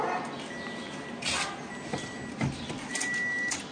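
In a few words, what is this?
car chime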